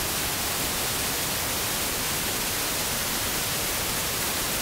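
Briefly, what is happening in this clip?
Loud, steady static hiss, even and unchanging, with no other sound standing out: the audio track carries only noise.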